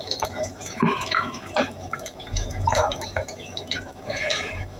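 Mustard seeds in hot coconut oil in a small steel pan, faintly crackling with scattered clicks as they begin to pop. The sharpest click comes about a second in.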